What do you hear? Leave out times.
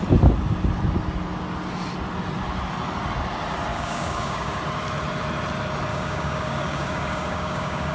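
A boat travel hoist's engine and hydraulics running steadily under the load of a sailing yacht in its slings.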